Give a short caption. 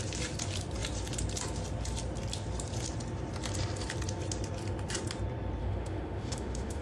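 Clear packing tape being pulled off and wrapped around a bare four-cell lithium-ion battery pack.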